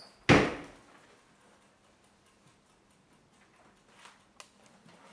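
A door banging shut, a single loud slam about half a second in with a short echo in the small room.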